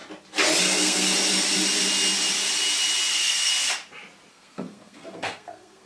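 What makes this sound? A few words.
cordless drill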